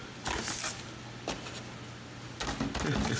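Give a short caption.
Cardboard toy boxes with plastic windows being handled and set down on a shelf: scattered light taps and knocks.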